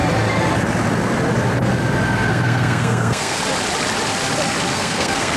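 Motorcycle engines running with a steady low hum; about three seconds in it cuts off abruptly to the even splashing of a fountain's water.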